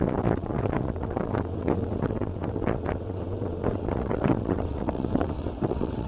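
Wind buffeting the microphone of a camera on a moving motorcycle, with many sharp crackles, over the steady drone of the BMW R1200GS Adventure's boxer twin engine.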